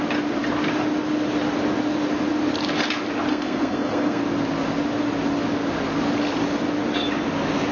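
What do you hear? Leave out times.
JCB 3DX backhoe loader's four-cylinder diesel engine running steadily with a constant hum while the backhoe bucket works the soil.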